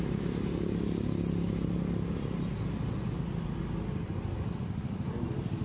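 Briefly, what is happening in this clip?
Riding on a motorcycle: its engine runs steadily, mixed with the noise of surrounding street traffic.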